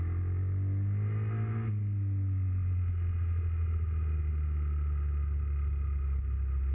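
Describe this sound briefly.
Honda Grom's 125 cc single-cylinder engine running under the rider, heard from a camera on the bike. Its pitch rises and drops a few times with throttle and gear changes.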